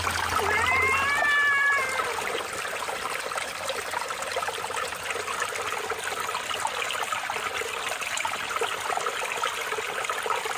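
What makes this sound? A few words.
stream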